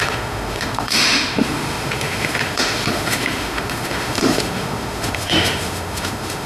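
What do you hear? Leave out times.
Sharp, irregular clicks and knocks of hard plastic being handled, about eight of them.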